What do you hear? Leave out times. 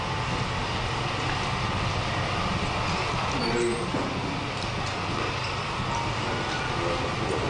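A steady low hum under the indistinct murmur of a seated crowd, slowly growing louder.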